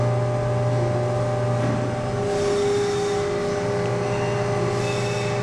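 Chip augers and chip conveyor of a Haas VF-6SS machining center running: a steady mechanical hum with several held tones, one of which grows stronger about two and a half seconds in.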